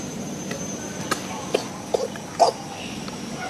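Pig-tailed macaque giving four short, sharp calls about half a second apart, starting a little over half a second in, the last the loudest.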